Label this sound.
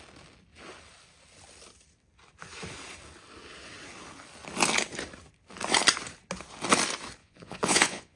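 slime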